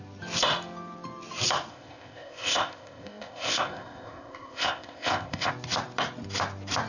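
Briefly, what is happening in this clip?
Kitchen knife cutting daikon radish on a wooden cutting board.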